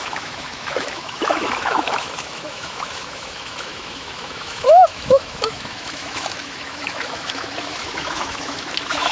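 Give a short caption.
Shallow muddy stream trickling, with scattered splashes and a few short watery plops as bare feet wade through the water and mud.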